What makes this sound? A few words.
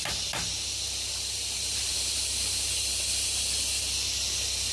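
tool strikes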